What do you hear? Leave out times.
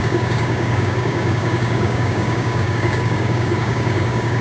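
KitchenAid top-loading washing machine in its spin cycle, the tub turning at speed with a steady motor whir. Under it runs a steady hum from the frequency converter that powers the machine.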